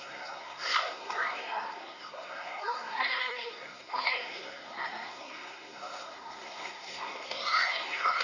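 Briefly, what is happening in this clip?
Children playing and calling out, their high voices rising and falling in overlapping shouts with no clear words.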